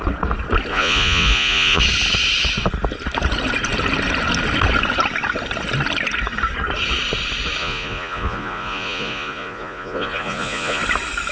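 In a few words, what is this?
water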